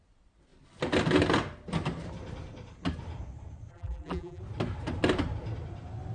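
Düwag GT6Z tram's doors closing at a stop, heard from inside: a sudden rush of air followed by a series of sharp clunks, then the tram starts to move off, its running noise and a faint motor whine rising near the end.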